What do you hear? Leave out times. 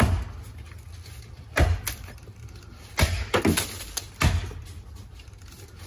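Heavy axe chopping into a standing tree trunk about 22 inches across, deepening the felling notch.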